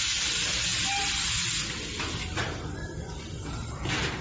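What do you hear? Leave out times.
Naigu NG 15RS mattress roll-packing machine running as it rolls a mattress up in plastic film: a steady low hum under a loud hiss.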